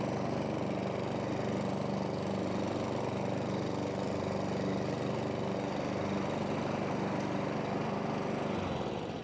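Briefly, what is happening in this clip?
Hyundai HYM510SPE self-propelled petrol lawn mower running steadily while it drives across the lawn cutting grass.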